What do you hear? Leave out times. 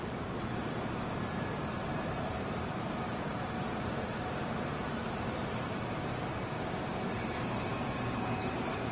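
Steady hum of the refrigeration unit serving a baggage X-ray machine.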